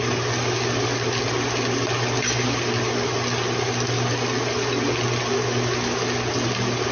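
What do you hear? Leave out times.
Chicken gizzards, onion and garlic sautéing in a nonstick wok, a gentle steady sizzle over a low hum.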